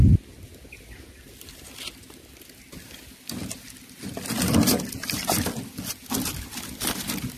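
Dry firewood sticks and dried fronds being handled and stacked into a wire-mesh cage: scattered rustling, with light knocks of wood on wood and wire, loudest around the middle. A loud low rumble fills the first half-second and then stops.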